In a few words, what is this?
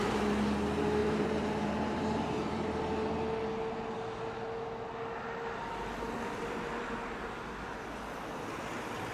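siren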